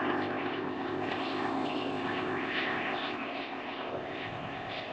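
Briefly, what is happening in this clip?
Engine and propeller of a Kolb Firestar ultralight powered by a Yamaha Phazer snowmobile engine, running steadily in flight overhead.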